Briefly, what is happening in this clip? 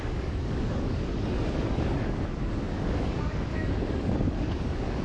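Steady wind buffeting the microphone over the wash of open-sea water past a moving boat, a constant low rumble with no distinct events.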